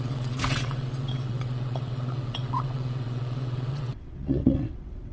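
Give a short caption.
Pan of water at a rolling boil bubbling and crackling as brown rice is poured in, over a steady low hum.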